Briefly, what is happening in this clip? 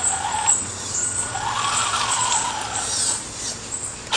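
RC monster truck's brushed electric motor whining up and down in pitch as the throttle is worked.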